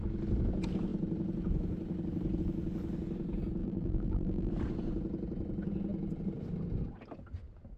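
A boat's motor running with a steady hum, cutting off suddenly about seven seconds in, with wind noise on the microphone.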